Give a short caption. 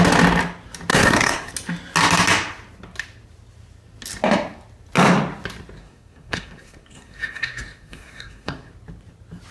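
Knocks, clatters and clicks of a Mountain Buggy stroller's plastic and metal front-fork parts being handled and fitted together by hand.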